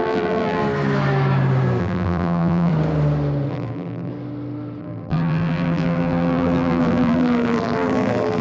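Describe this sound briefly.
Racing cars' engines running hard on the circuit, heard over several passes: the pitch climbs under acceleration and drops away as each car goes by or shifts down.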